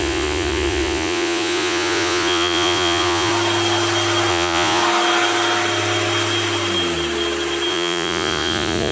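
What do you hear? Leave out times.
Vintage Hoover canister vacuum cleaner running on carpet with a steady motor whine, its lower note shifting as the wand is worked.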